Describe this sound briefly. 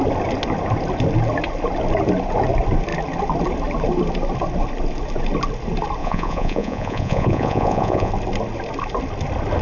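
Scuba diver's regulator breathing and exhaust bubbles heard underwater through a camera housing.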